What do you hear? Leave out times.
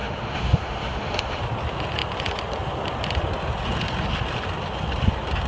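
Mountain bike rolling along a dirt singletrack trail: steady tyre and drivetrain noise with scattered clicks and knocks as it rides over sticks and roots.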